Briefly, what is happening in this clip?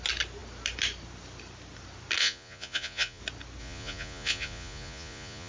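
Plastic Lego bricks clicking and knocking as they are handled and pressed together: scattered, irregular sharp clicks.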